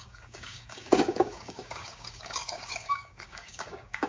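Samoyed puppy crunching and chewing pieces of ice in a metal dog bowl. Irregular crackling bites come throughout, with the loudest burst of crunching about a second in.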